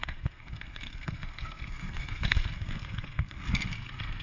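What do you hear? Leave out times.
Mountain bike running fast down a dirt forest trail: a steady rumble of tyres and wind on the microphone, with frequent sharp knocks and clatters as the bike hits bumps and lands.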